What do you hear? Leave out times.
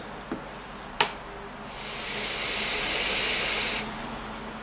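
Vaping: a few sharp clicks.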